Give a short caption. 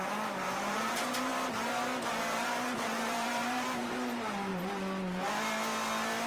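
Renault Clio Williams Group A rally car's 2.0-litre four-cylinder engine heard from inside the cabin, driven hard.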